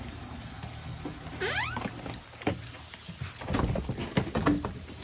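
Raccoons feeding on a wooden deck: quiet, scattered clicks and taps of their feet and eating, thickest about three and a half to four and a half seconds in. A short rising chirp sounds about one and a half seconds in.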